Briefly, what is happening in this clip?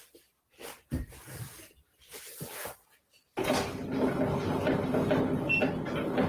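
Scattered small knocks and rustles of handling.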